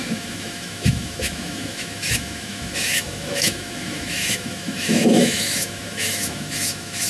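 Thin paintbrush stroking paint onto paper: a run of short, scratchy brush strokes, with one louder brief sound about four and a half seconds in.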